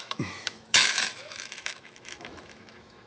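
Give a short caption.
A small metal chain and hook clinking and jangling against the sewing machine's metal lever as they are hooked on.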